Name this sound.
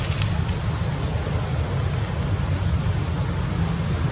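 dry leaves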